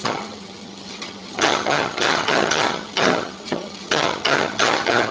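A quick run of sharp knocks, about three a second and starting about a second in, from a hand working the newly fitted deck belt against the pulleys and steel deck of a Grasshopper SL61 mower deck to check its fit. A steady low hum runs underneath.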